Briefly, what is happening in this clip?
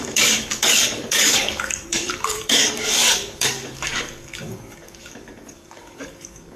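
Metal spatula scraping and clanking against a metal wok while stirring chicken in a thin sauce.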